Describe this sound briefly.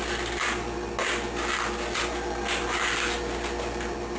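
Outer sheaths being stripped from a hachiku bamboo shoot: irregular crisp crackles and snaps of the tough husk.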